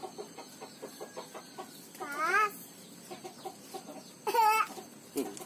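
Chickens clucking, a run of short soft clucks with two louder drawn-out calls, one about two seconds in and the loudest about four and a half seconds in.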